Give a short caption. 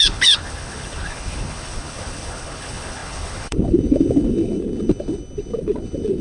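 Eurasian wryneck singing.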